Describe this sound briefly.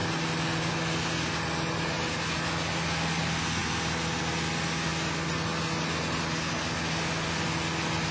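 Cessna 172's single piston engine and propeller droning steadily in flight, heard from inside the cabin, with a rush of air noise under it.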